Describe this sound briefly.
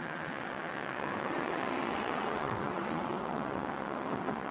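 A large vehicle passing.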